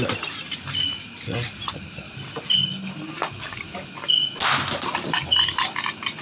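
Crickets keeping up a steady high trill, with a short chirp repeating every second or so. Scattered rustling and handling noise, and one sharp click about four and a half seconds in.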